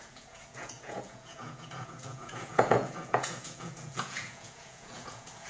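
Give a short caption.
Cutlery and dishes clinking: a handful of separate knocks and scrapes.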